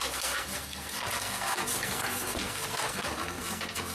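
Irregular rustling and crinkling of cardboard, plastic wrap and paper as an appliance box is unpacked and a paper instruction leaflet is handled.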